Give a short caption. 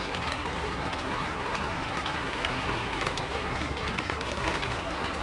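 Steady rain falling on a rooftop: an even hiss full of many separate drop ticks.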